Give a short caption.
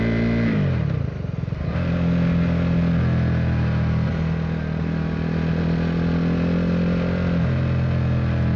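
KTM Duke 390's single-cylinder engine through an Akrapovic racing-line exhaust while riding, its revs rising and falling through the gears.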